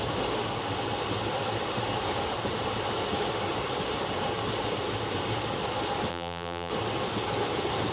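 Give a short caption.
Passenger train running at speed, heard from aboard: a steady running noise of the wheels on the rails with a low hum underneath.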